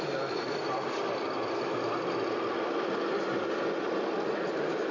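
Steady simulated diesel engine sound from a radio-controlled scale Mercedes-Benz truck's sound module as it drives slowly, mixed with the general din of a busy exhibition hall.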